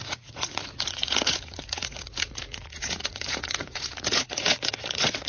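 Foil wrapper of a Panini Donruss basketball card pack being torn open and crinkled by gloved hands. It makes a dense, crackling rustle that grows louder about a second in.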